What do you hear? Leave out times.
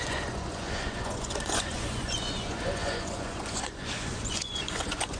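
Fillet knife cutting along a cod's backbone and through its belly bones.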